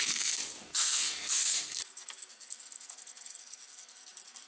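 Aerosol can of enamel spray paint hissing in short bursts, three in the first two seconds, then only faint ticking.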